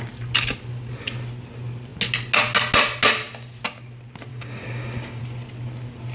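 Screwdriver and metal parts clicking against the metal electrical cover plate of an InSinkErator Badger garbage disposal as its screw is snugged up: a few scattered sharp clicks, then a quick run of about half a dozen clicks and taps near the middle, over a steady low hum.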